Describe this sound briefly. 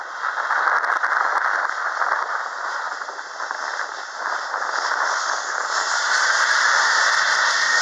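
A Boeing 737-800's CFM56-7B turbofan engines run up to takeoff thrust on the takeoff roll.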